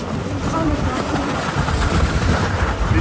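Indistinct distant voices, with wind buffeting the microphone in an uneven low rumble that grows toward the end.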